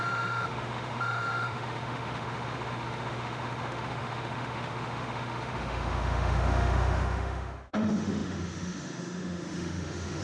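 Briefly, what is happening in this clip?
Heavy truck engine running.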